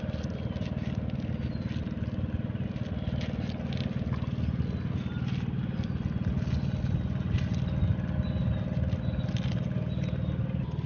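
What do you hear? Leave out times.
Steady low drone of an engine running.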